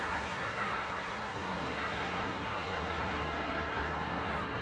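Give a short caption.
Two gasser drag cars' engines running loud on the starting line.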